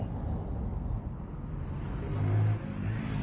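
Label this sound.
street traffic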